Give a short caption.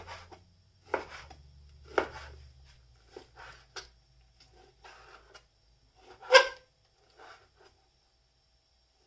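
Chef's knife cutting raw pork shoulder into cubes.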